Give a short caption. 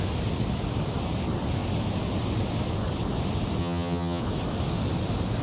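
Water pouring over a low dam into the river, a steady rushing.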